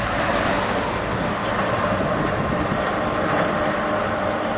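A Tatra KT4D tram approaching along its track with steady rolling noise, mixed with road traffic, a car passing close by near the start.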